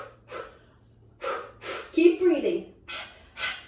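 A woman's voice giving short, rhythmic exercise cues and effortful breaths, about two a second, with one longer voiced sound a little past the middle.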